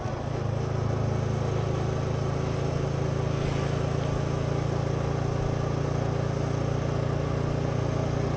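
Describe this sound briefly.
Yamaha XSR 155's single-cylinder engine and exhaust running while the motorcycle is ridden.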